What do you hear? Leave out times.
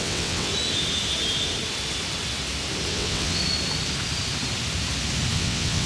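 Steady rushing hiss of churning floodwater and heavy rain.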